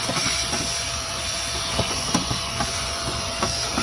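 Small handheld vacuum cleaner running with a steady hiss, its nozzle sucking sand and debris out of a plastic air filter box, with a few small clicks.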